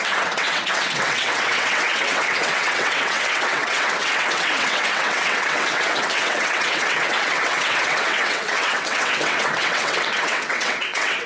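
Audience applauding in a small hall, steady dense clapping that thins out and dies away in the last couple of seconds.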